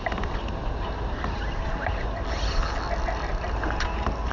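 Steady low wind rumble on the microphone, with several short light clicks and knocks from handling the rod and reel in a plastic kayak, and a brief hiss near the middle.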